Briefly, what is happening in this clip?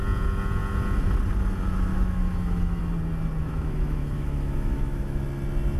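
Kawasaki Ninja RR two-stroke single-cylinder engine with an Eighty Racing aftermarket exhaust, running under way.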